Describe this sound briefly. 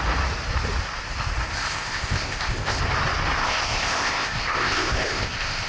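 Skis scraping and hissing over hard-packed snow during a downhill run, the scrape swelling and easing in irregular surges. Heavy wind rumble on the microphone from the skier's speed runs underneath.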